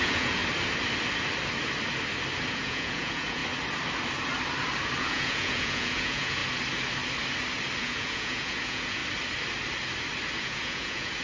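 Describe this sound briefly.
Multi-blade log rip circular saw, with upper and lower circular blades, running and ripping a log lengthwise.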